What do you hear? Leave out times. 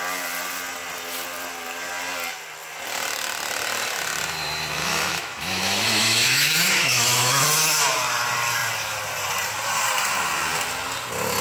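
Two freshly rebuilt two-stroke dirt bikes, a Yamaha YZ125 and a Kawasaki KX85, revving up and down repeatedly as they ride past.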